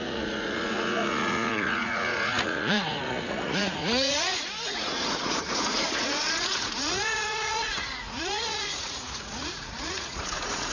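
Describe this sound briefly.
Electric motors of large radio-controlled off-road cars whining up and down in pitch as the throttle is blipped and released. Several cars overlap, over a steady crunch of tyres on gravel and the odd knock of a landing.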